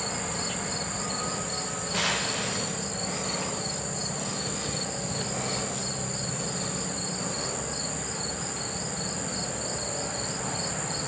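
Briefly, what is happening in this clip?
Outdoor insect chorus.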